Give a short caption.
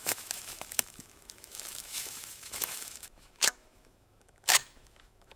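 Pump-action shotgun being unloaded.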